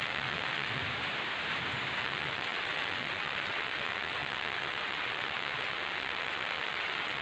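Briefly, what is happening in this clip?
Steady heavy rain.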